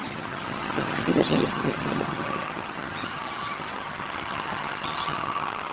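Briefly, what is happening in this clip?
Outdoor ambience: a steady hiss of wind and distant traffic, with small birds chirping now and then. A few louder gusts or rumbles rise over it.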